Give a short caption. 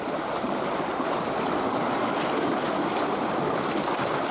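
Steady wash and splash of small waves on open sea water, with no single event standing out.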